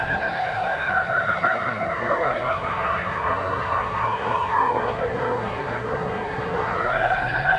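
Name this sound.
siren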